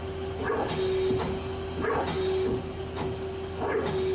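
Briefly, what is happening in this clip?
Mazak Smart 350 CNC turning center running with a steady hum.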